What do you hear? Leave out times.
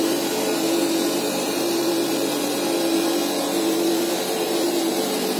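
Steel tube mill running: a steady mechanical drone with a high whine, as the drive motors and gearboxes turn the forming rolls and steel strip feeds through to the weld station.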